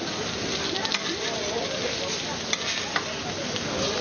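Burgers sizzling on a hot griddle in a steady hiss, with a few sharp clicks of a utensil against the cooking surface.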